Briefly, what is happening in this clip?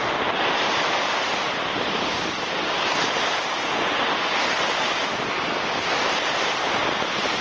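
Ocean surf breaking on the shore, with wind on the microphone.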